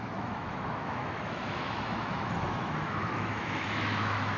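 Road traffic: a motor vehicle's engine and tyre noise building steadily louder as it approaches.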